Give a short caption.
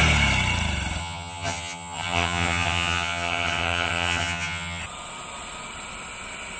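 A Honda Shine motorcycle's single-cylinder engine pulls away and fades into the distance, its note rising and dropping in steps as it shifts up through the gears.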